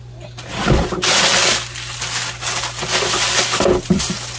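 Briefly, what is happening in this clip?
Plastic packing material rustling and crinkling as hands dig through a cardboard shipping box.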